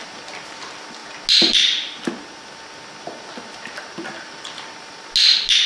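Dog-training clicker clicked twice, each a sharp double click, about four seconds apart, marking the dog's behaviour. Faint light knocks of plastic toy parts on the step come in between.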